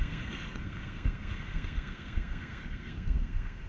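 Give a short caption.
Wind buffeting the microphone of a camera worn by a rider on a cantering horse, with the dull thuds of the horse's hoofbeats underneath.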